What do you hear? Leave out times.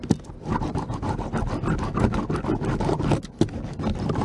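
A hand seam roller rolled over freshly laid EternaBond roof seal tape on an RV roof.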